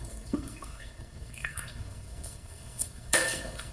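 Activator liquid poured from a small plastic bottle into a tub of guanidine hair-relaxer cream, faintly trickling and dripping, with a single knock near the end.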